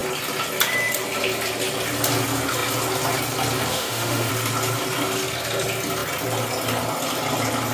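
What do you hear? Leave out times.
Water running steadily from an open tap, the flow that sets a Rinnai instant gas water heater firing as it is tested with its faulty overheat safety sensor jumpered out.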